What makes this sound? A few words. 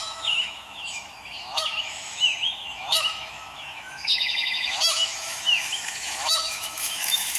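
goose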